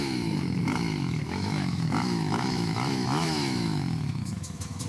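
190cc SYX pit bike engines revved in quick throttle blips, the pitch climbing and dropping about twice a second.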